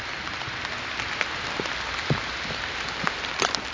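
Forest background: a steady rushing hiss with scattered faint ticks.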